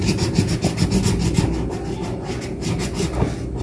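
Quick back-and-forth strokes of a yellow colouring tool scratching on paper as a drawing is filled in.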